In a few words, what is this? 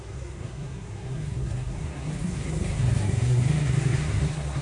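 vehicle engine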